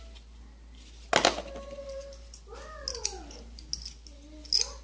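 Small white plastic shelf-support pins clicking and rattling in an open palm, with one sharp knock about a second in. A high-pitched call glides down about three seconds in, and shorter wavering calls follow near the end.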